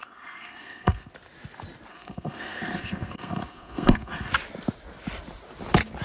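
Axe chopping firewood on a chopping block: three sharp, separate chops a couple of seconds apart, the middle one the loudest.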